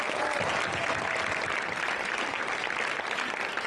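Theatre audience applauding, a dense steady clatter of many hands clapping, with a voice in the crowd giving a drawn-out call for the first second or so.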